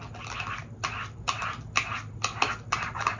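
Long acrylic nails tapping and scratching on a small plastic-wrapped package, ASMR-style. There are sharp taps about twice a second with crinkling between them.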